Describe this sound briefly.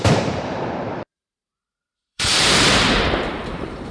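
A 7.62x39 bolt-action rifle shot.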